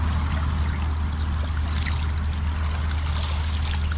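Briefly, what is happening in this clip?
Calm sea water lapping gently at the shore, over a steady low hum.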